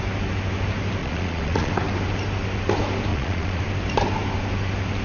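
Tennis balls struck by rackets and bouncing on an indoor hard court: a serve and rally heard as sharp pops about one and a half, two, three and four seconds in, the last the loudest. A steady low hum lies under it.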